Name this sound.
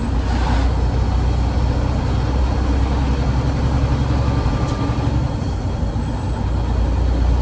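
truck engine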